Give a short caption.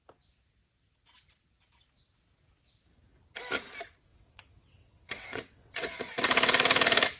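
Handheld power drill boring into a bamboo pole: a few short bursts.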